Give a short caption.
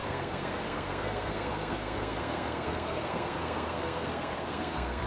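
Small mountain creek rushing steadily over a rocky cascade.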